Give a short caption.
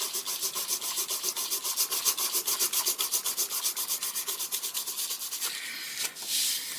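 Colored pencil shading on drawing paper.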